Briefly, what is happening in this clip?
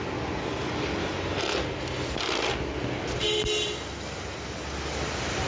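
Hard plastic projector casing handled and bumped, giving a few sharp knocks, over a steady background hum.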